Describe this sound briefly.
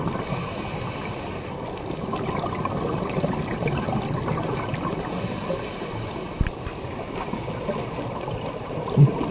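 Scuba regulator breathing heard underwater.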